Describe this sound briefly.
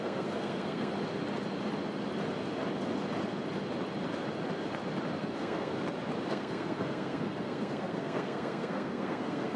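Potatoes tumbling through a Skals fall damper, its rubber-lined chutes easing them down into a big bag, with the machine running: a steady, dense rumble of many small knocks.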